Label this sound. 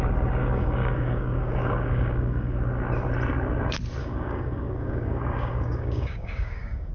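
air rifle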